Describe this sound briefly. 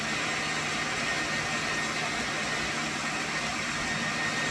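Handheld hair dryer running steadily: an even rush of air with a low hum and a thin whine.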